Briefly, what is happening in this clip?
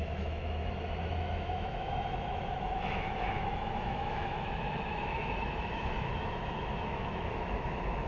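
Nuremberg U-Bahn G1 train heard from inside the car while running.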